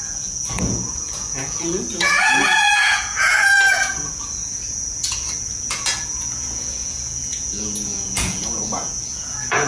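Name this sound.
rooster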